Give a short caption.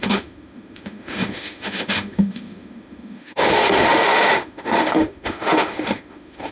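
Metal parts of a hydraulic bottle jack clinking, knocking and scraping as they are handled and worked on.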